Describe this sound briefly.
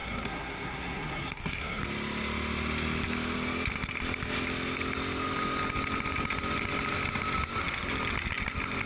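Go-kart engine heard from the driver's seat, its revs rising and falling again and again as the kart laps the track. Frequent short knocks and rattles run through it.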